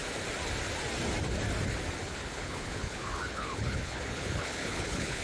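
Wind buffeting the microphone in gusts over the steady wash of small waves breaking along a sandy shore.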